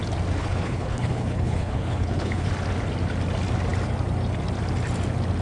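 Steady low drone of the helicopter destroyer JS Hyuga under way, with a faint hiss over it.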